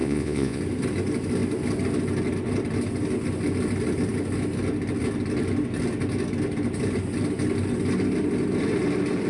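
Loud, steady running of a NASCAR Cup car's V8 engine, held at one even speed with no revving up or down.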